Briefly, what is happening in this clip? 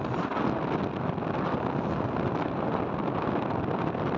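Steady wind rush on the microphone mixed with a motorbike's engine and road noise, heard from the rider's seat while riding at an even speed.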